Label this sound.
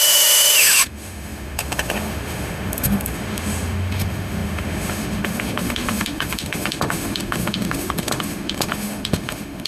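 drill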